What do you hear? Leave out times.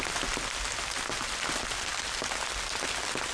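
Steady rain falling.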